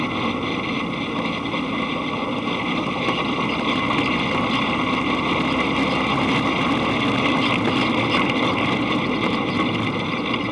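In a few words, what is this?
dune buggy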